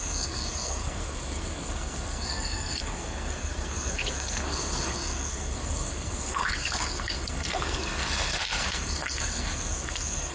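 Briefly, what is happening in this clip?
Hands and feet splashing and sloshing in a shallow stream while feeling along the bed for water snails, in scattered irregular splashes. Insects keep up a steady high drone with short repeated chirps underneath.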